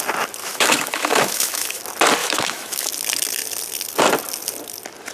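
A mini parang's blade stabbing through a plastic water bottle: a handful of short, sharp crunching crackles of the thin plastic, spread over the few seconds.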